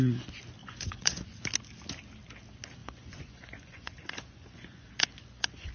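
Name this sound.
dog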